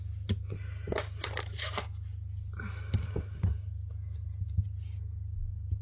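Small clicks and taps of a plastic ink pad and a small clear stamp being handled: the stamp is inked and pressed onto cardstock, with a soft rustle near the middle and one sharp click a little past halfway. A low steady hum runs underneath.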